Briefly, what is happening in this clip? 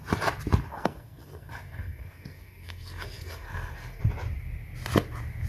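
Scored polypropylene sheet being folded by hand.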